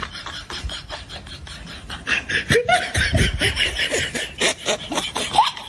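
Laughter that gets louder from about two seconds in, over a run of short, evenly spaced clicks.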